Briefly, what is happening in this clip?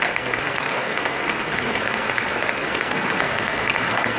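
Opera house audience applauding a curtain call, many hands clapping.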